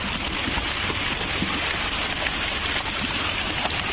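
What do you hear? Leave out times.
Steady rushing hiss of sea water and wind heard from a moving boat.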